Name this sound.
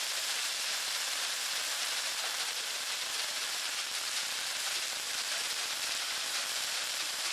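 fireworks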